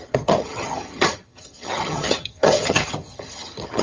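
Hand rubbing and pressing white cardstock down onto double-sided score tape, with paper rustling and about three sharp taps or clicks as the card is handled.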